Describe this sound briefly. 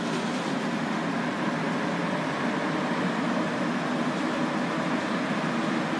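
Montreal metro Azur (MPM-10) train on rubber tyres running steadily between stations, heard from inside the car: an even rumble with a few held tones under it.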